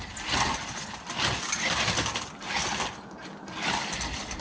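Small electric motor and gears of a 1:18-scale DEERC 9300 RC truck whirring as it drives, the sound rising and falling with the throttle.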